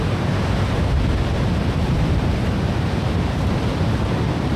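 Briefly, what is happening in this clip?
Rough sea surf breaking on a rocky beach, a steady wash of noise, with wind gusting on the microphone as uneven low rumbles.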